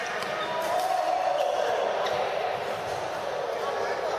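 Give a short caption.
Badminton play in a large hall: sharp racket-on-shuttlecock hits and short squeaks of shoes on the court mats, with people talking throughout.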